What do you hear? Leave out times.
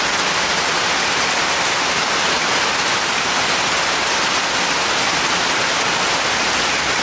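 Heavy rain falling steadily: an even, dense hiss with no single drops standing out.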